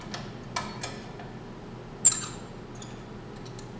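A steel C-clamp knocking and clinking against the drill press's metal table as it is fitted over a block of wood. A few light knocks come first, then one sharp metallic clink with a short ring about two seconds in.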